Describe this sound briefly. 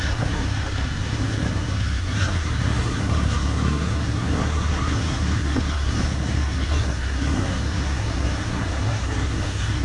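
Triumph Speed Triple 1050's inline-three engine running under a rider on the move.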